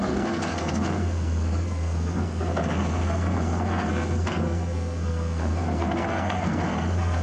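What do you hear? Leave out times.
Komatsu PC210-10 crawler excavator's diesel engine running steadily under load as the bucket digs and scrapes through rocky soil, with stones knocking and clattering throughout.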